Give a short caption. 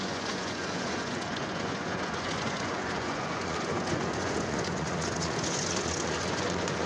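Automatic car wash heard from inside the car.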